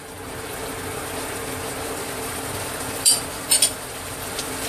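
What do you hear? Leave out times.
A metal spoon knocking and scraping against a wok as tomatoes in sauce are stirred. Several sharp clinks are spread through.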